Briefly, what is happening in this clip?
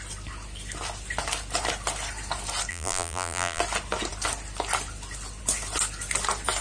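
Melamine spoon stirring a thick seasoning paste in a stainless steel pot, in many short scraping clicks against the metal.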